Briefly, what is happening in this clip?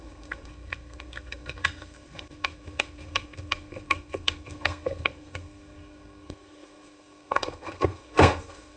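Clicks and knocks of hand work on a Bosch GSH 11 E demolition hammer's casing and switch.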